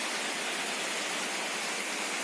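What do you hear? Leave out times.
Heavy rain falling, a dense steady hiss.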